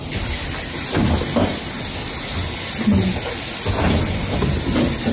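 Steady rushing hiss of water in a kitchen, starting suddenly a moment in and holding even, with a couple of faint clinks about a second in.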